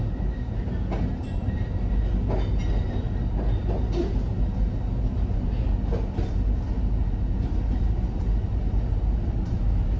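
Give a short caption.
Narrow-gauge Alishan Forest Railway train running, heard from inside the passenger carriage: a steady low rumble of wheels on the track.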